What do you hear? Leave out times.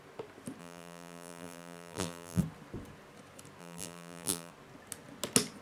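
Small plastic Lego bricks being handled and pressed together, giving scattered sharp clicks and snaps at irregular intervals, a few of them louder.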